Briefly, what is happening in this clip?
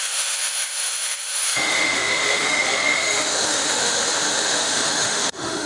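Electric drill boring holes in a steel plate, a steady running noise that changes abruptly several times where short clips are cut together.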